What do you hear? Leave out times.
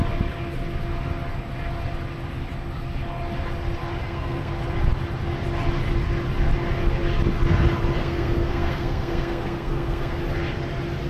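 Union Pacific diesel freight locomotives running as the train approaches: a steady low rumble with a constant engine drone.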